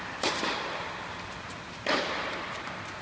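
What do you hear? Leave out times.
Tennis ball struck back and forth by rackets in a baseline rally.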